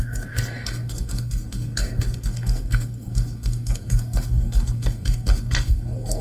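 Sponge dauber pouncing glue through a plastic stencil: quick light taps, several a second, with a faint click each time the stencil meets the card beneath.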